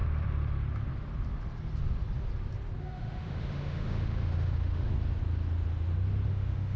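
City street traffic: a steady low rumble of cars, swelling and easing as vehicles pass.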